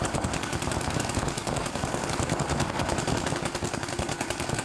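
Paintball markers firing long, rapid strings of shots, many a second and overlapping, in a steady stream of gunfire.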